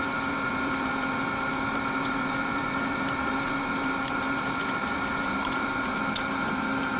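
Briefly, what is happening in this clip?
A steady mechanical hum made of several held tones, running without change.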